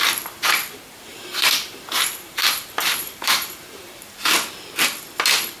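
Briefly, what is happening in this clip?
Pepper mill grinding black pepper.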